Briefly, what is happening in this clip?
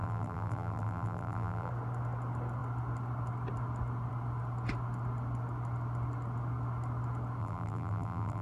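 A steady low mechanical hum that does not change, with faint rapid ticking over it.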